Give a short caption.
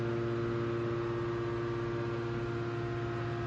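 Hydraulic metal baler line running.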